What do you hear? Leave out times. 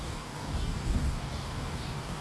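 Wind buffeting the microphone in a gusty low rumble.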